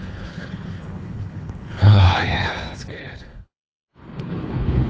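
A man breathing in the fresh outdoor air, a long airy breath, then letting it out with a short voiced sigh about halfway through. After a brief dead-silent gap comes a faint steady indoor hum.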